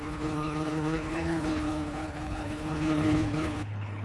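A flying insect buzzing steadily, with a slight waver in pitch. The buzz cuts off abruptly near the end, leaving a faint low hum.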